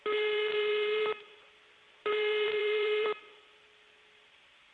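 Launch countdown beep tone: two long steady beeps, each about a second long and two seconds apart, sounding between the countdown calls as the rocket nears lift-off.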